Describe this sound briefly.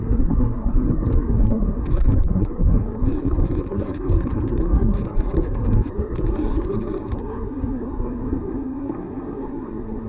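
Wind buffeting the microphone of a bicycle-mounted camera, mixed with tyre noise on a wet road while cycling.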